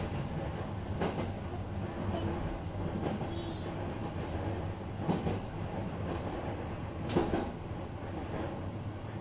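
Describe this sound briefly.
Running noise inside a JR East 209 series electric commuter train: a steady rumble of steel wheels on rail.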